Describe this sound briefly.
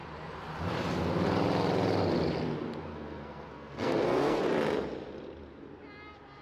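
A series of cars accelerating hard past, one after another, each engine revving up with a rising pitch as it goes by.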